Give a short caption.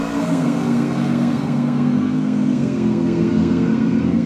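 Sand drag vehicle engines: a drag truck's engine running.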